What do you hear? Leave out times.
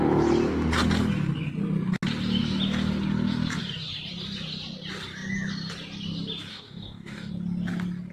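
Birds chirping in the trees over a low continuous hum.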